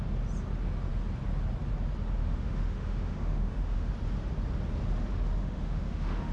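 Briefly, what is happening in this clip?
Car ferry's engine running with a steady, loud, low drone.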